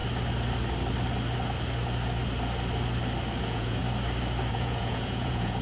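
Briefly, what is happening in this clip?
Steady low electrical hum, with a few faint clicks from a folding knife being turned over in the hands.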